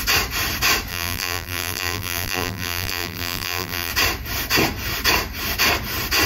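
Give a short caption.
Kapalbhati breathing.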